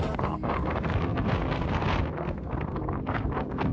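Wind buffeting the phone's microphone in uneven gusts, with a steady low hum underneath.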